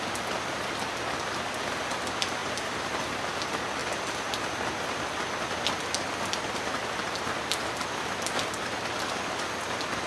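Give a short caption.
Heavy rain drumming steadily on a metal roof, with sharp individual drops ticking through the downpour.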